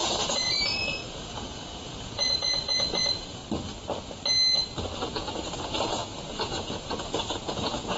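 A 40A brushless ESC sounds its power-up tones through the motor as the flight battery is connected: a quick rising run of notes, then a string of short beeps, then one longer beep, which means the ESC has powered up and is ready. Light clicks of handling follow as the battery is settled in the fuselage.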